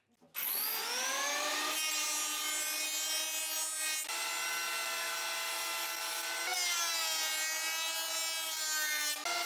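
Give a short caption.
A run of sharp wooden knocks.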